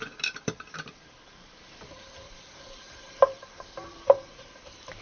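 Chopped onion frying in a sauté pan with a faint sizzle, stirred with a utensil that clicks against the pan. About two-thirds of the way in it knocks sharply on the pan twice, with a brief ring after each knock.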